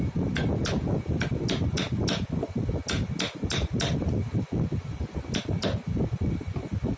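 Wooden mallet striking a wood-handled chisel as it carves into a cut-out wooden piece: about a dozen sharp knocks in short runs of two to four, roughly three a second, with pauses between runs and a single knock near the end. A steady low hum runs underneath.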